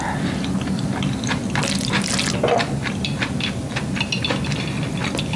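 Close-up mouth sounds of eating and drinking: soft chewing with small wet clicks, then sipping water through a plastic straw near the end. A brief louder noise about one and a half to two and a half seconds in.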